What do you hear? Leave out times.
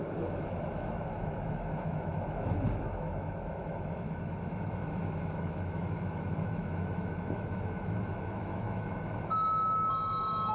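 Steady running noise of a PKP Intercity passenger train at speed, heard from on board.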